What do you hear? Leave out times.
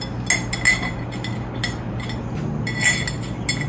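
Metal clicks and clinks from a hand ratchet and loose metal hardware as a coolant water pipe is bolted onto a BMW S54 cylinder head.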